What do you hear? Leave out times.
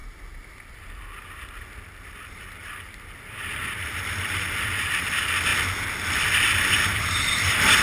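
Skis hissing over snow with wind rushing on the microphone.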